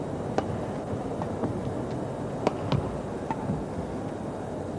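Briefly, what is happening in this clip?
Badminton rally.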